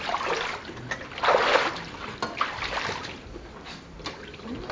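Water splashing and streaming off as a person climbs out of a baptismal pool up a stepladder, in uneven rushes with the loudest about one and a half seconds in.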